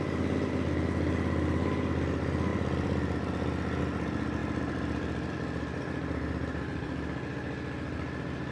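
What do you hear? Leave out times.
MITT 880 motorcycle's 800 cc water-cooled twin-cylinder engine idling just after starting, with a round, smooth-running note.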